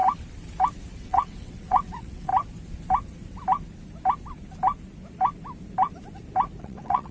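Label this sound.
waterhen call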